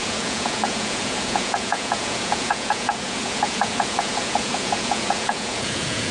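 Cleaver chopping on a round wooden cutting board: about twenty quick, sharp knocks at a few per second, stopping near the end, over the steady rush of a nearby waterfall.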